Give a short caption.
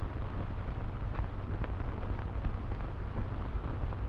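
Steady hiss and low hum of an old optical film soundtrack.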